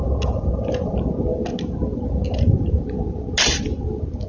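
Egyptian Hakim semi-automatic rifle being handled and loaded: a few faint clicks, then one sharp metallic clack about three and a half seconds in as the action is worked.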